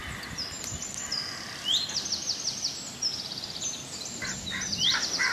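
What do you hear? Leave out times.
Small birds chirping and calling: many quick rising chirps and short rapid trilled phrases repeating over and over.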